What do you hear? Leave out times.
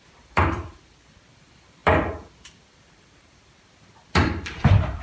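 Steel-tip darts thudding into a bristle dartboard one at a time.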